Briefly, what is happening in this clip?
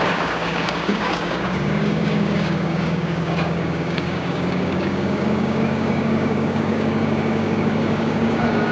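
Truck engine pulling a loaded trailer, with tyre and trailer noise over gravel and pavement.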